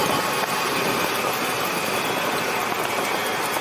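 Cessna 172's engine and propeller running steadily at low power during the landing rollout, heard inside the cockpit as an even noise.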